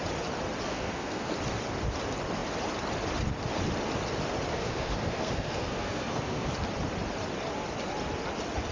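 Surf washing onto a sandy beach, a steady rush of breaking and receding waves, with wind buffeting the microphone in low, uneven gusts. There is a brief louder gust about three seconds in.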